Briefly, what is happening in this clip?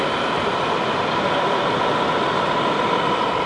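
Steady, unbroken din of a busy exhibition hall, with no single clear event standing out.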